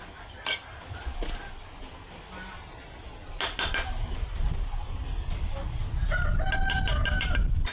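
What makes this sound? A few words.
rooster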